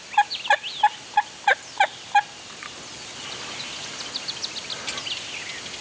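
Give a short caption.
Wild turkey calling.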